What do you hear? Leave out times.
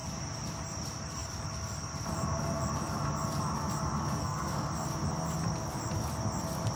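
An insect chorus, crickets trilling in a steady high pulsing band, with a faint low outdoor rumble underneath.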